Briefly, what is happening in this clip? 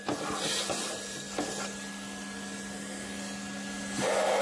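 Numatic Hetty canister vacuum cleaner running with a steady hum, its metal wand nozzle drawn over wooden shelves sucking up sawdust and grit. Several short hissing rushes come as the nozzle meets the surface and takes in debris.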